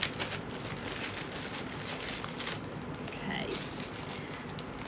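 Plastic bag crinkling and crackling as it is undone and handled by hand, in many short irregular crackles.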